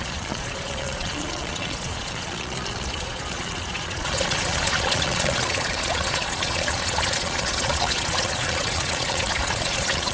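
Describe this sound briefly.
Small garden waterfall: thin streams of water trickling off a rock ledge and splashing steadily into a pond.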